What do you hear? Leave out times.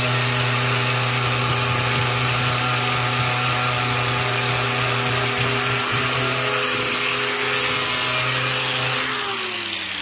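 Loud electric angle grinder running steadily with a purple abrasive scrubber pad, stripping paint off the sheet-metal door skin.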